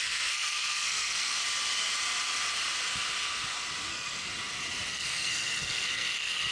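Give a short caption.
Zip line trolley running along the steel cable.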